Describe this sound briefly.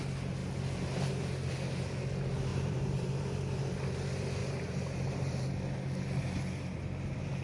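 Motorboat running at a steady speed: a constant engine drone under the rush of water against the hull and wind buffeting the microphone.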